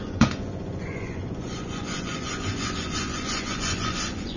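Wire cup brush scrubbed back and forth by hand on a rusted motorcycle spoke rim, taking off the rust: a raspy scraping in even strokes, about four a second, that starts a little under two seconds in. A single sharp click near the start.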